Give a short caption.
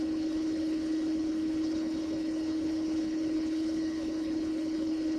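Bee vacuum running with a steady, unbroken hum while its corrugated hose sucks bees off exposed honeycomb.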